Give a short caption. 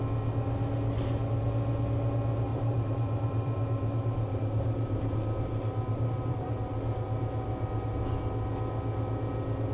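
Solaris Urbino 18 IV articulated bus with a 240 kW DAF diesel engine and Voith Diwa 6 automatic gearbox running in service.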